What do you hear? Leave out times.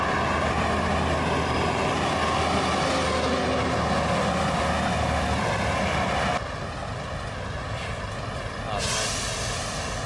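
Heavy trucks' diesel engines running as they drive past on a road, one after another.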